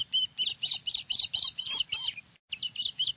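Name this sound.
bird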